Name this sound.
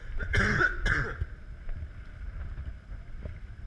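cough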